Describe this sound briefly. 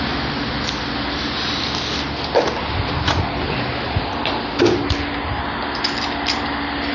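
Steady ventilation hum with phone handling noise.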